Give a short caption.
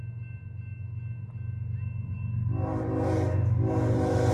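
A diesel freight locomotive approaches with its engine rumbling.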